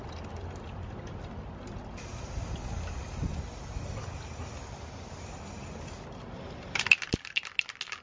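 Aerosol spray can of white plastic primer hissing in a steady spray, strongest for about four seconds mid-way. Near the end comes a run of quick sharp clicks, the can's mixing ball rattling as it is shaken.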